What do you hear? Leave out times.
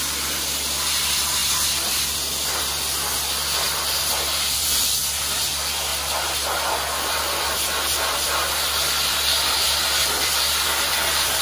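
Dry ice (CO2) blasting nozzle spraying against a vehicle's underside and chassis: a steady, unbroken hiss of compressed air and ice pellets, with a steady low hum beneath.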